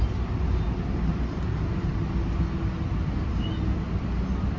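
Steady low rumble of an NJ Transit Comet passenger coach rolling along the track, heard from inside the car, with a faint steady hum under it.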